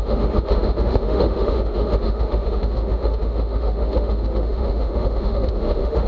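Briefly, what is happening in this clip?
Steady wind rumble and road noise from riding at racing speed, the wind buffeting the microphone, with no let-up or change.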